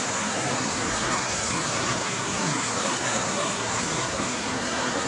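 Floodwater rushing and churning fast through a concrete channel, a steady loud rush of water.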